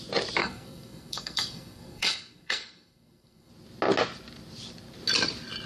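Irregular metal clinks and knocks of mechanical-seal parts being handled and fitted on a centrifugal pump's shaft sleeve, with a short gap of near silence about three seconds in.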